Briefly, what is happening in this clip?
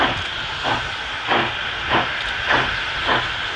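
LNWR 0-6-2T Coal Tank steam locomotive working a passenger train.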